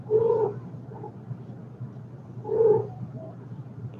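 A kitten hiccuping twice: two short squeaks about two and a half seconds apart.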